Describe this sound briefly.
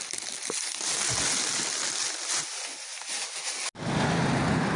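Rustling with a few light knocks.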